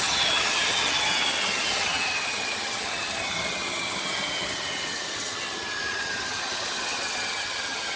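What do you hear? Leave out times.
GTD-350 helicopter turboshaft (gas turbine) engine running with a loud rushing noise and a high whine.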